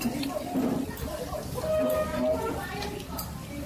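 Indistinct talking at a meal, with a few light clinks of plates and cutlery.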